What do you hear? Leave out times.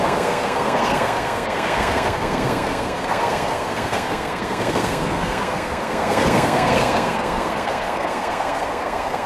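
Electric locomotive's horn sounding as an express train approaches at speed: one blast.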